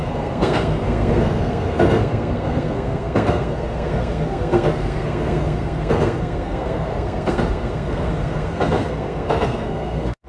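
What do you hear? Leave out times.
Local diesel railcar on the Takayama Line running at speed: a steady low rumble with the wheels clicking over rail joints.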